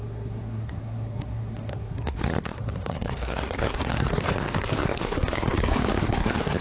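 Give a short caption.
Steady electrical buzz with a stack of overtones, unchanging in pitch, from an analog FPV video receiver's recorded audio channel.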